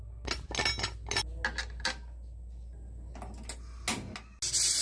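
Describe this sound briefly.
Metal clanks and clicks as the aluminium pressure cooker's lid is set on and locked.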